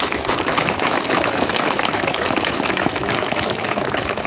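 A group applauding: many hands clapping in a dense, steady patter that starts suddenly and eases off near the end.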